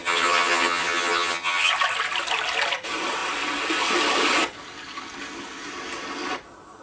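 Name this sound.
white noise machine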